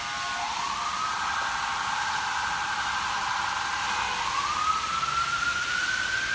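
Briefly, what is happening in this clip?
Emergency vehicle siren on an FDNY battalion chief's vehicle responding through traffic: a wail that rises and falls slowly.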